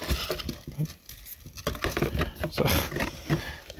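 Hands handling a cardboard model box: irregular taps, knocks and scraping as a piece is fitted and the box is turned over, with a couple of sharper knocks about two and three seconds in.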